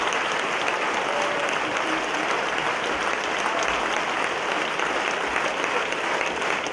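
Large audience applauding steadily, many hands clapping at once.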